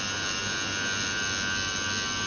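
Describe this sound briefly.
DragonHawk X8 wireless pen tattoo machine running steadily at about 5850 RPM with a magnum needle while filling in, a faint, even buzz.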